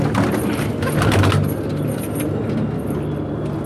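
Domestic pigeons cooing low in a loft, with a short clattering rattle about a second in.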